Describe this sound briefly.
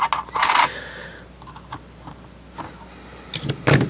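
Scattered light clicks and taps of small parts being handled: a metal washer picked up off a hard surface and a short length of half-inch PVC pipe knocking against a PVC mold as it is forced down into wet cement.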